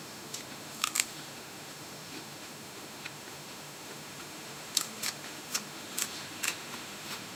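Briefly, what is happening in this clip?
Close-up eating sounds.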